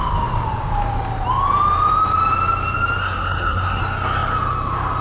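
An emergency vehicle siren wails, heard from inside a car. It falls slowly to a low point, then about one and a half seconds in it sweeps sharply back up and slowly sags again. Under it is the car's steady low engine and road hum.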